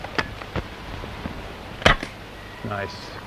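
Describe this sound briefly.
Air rifle shots at beer cans.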